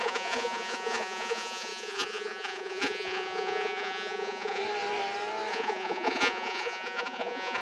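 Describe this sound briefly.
Restricted-class 600cc micro sprint cars racing on a dirt oval, their motorcycle engines at high revs.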